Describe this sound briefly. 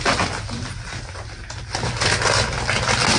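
Thin frosted plastic garment bag crinkling in irregular bursts as it is handled and pulled open.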